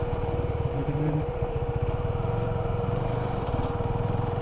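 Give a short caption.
Motorcycle engine running steadily while riding at road speed, with road and wind noise, heard from an action camera mounted on the bike or helmet.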